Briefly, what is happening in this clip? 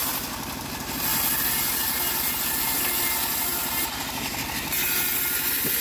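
Homemade bandsaw mill running steadily under its engine while dry acacia boards are fed through and sawn.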